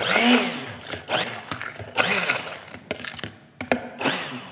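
Hand-held immersion blender running in a stainless steel saucepan, pureeing thick reduced tomato ketchup. It comes in three surges about two seconds apart, each fading away, and its pitch swoops up and down.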